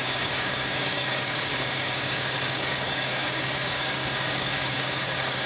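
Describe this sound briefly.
Band saw cutting through a stack of metal sheets: a steady, loud hiss of the blade in the metal over a constant machine hum, unchanging throughout.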